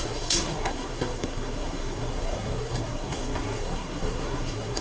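Steady low room hum with a few sharp clicks of a computer mouse, the loudest about half a second in.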